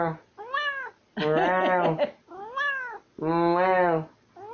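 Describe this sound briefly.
Domestic cat meowing over and over in a chattering back-and-forth, about ten calls with short pauses between them. Short arching meows alternate with longer, lower, level calls.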